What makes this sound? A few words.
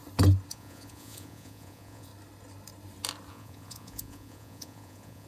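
cutters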